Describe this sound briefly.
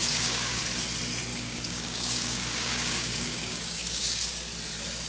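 Crushed malt poured in a steady stream from a bag into the water of a mash bucket.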